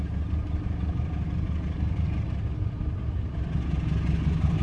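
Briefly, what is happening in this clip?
Diesel-electric locomotive engine running under power as the train approaches, a steady deep drone that grows louder over the whole stretch.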